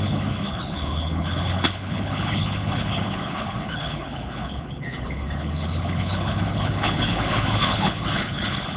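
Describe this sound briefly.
Crawler bulldozer working: its diesel engine runs under load, its pitch dropping and picking back up several times, while the steel tracks clank and squeal.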